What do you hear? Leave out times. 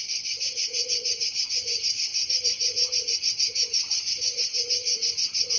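Cicadas singing.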